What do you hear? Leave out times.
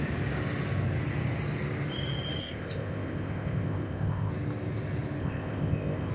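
Continuous traffic of motorcycles and scooters, with a few cars, crossing the railway tracks, their engines running at low speed in a steady, dense rumble.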